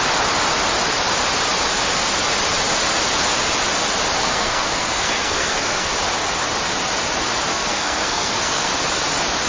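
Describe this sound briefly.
Wind blowing through trees, shrubs and tall grass.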